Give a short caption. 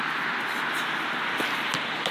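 A football being served and caught in goalkeeper gloves.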